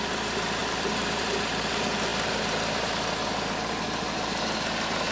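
Honda Civic engine idling steadily, heard with the bonnet open.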